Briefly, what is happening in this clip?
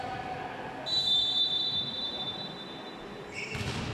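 Volleyball rally echoing in a large sports hall.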